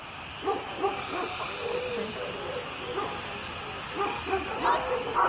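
Dogs barking in a few short bursts, the loudest cluster near the end, over a steady high-pitched background drone.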